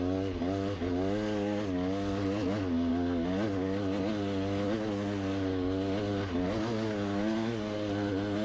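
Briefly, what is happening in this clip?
A 2016 KTM 300 XC-W's single-cylinder two-stroke engine, with an aftermarket expansion-chamber pipe, revving under load on a muddy climb.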